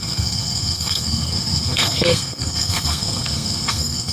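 Steady, high-pitched chirring of an insect chorus, such as crickets, with a few faint clicks. A brief voice sound comes about two seconds in.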